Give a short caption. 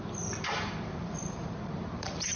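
Common marmoset giving short, very high-pitched chirps and squeaks, several falling in pitch, scattered throughout. A few sharp knocks and scuffs are mixed in.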